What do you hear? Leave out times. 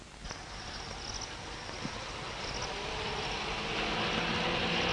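A car driving up and pulling in.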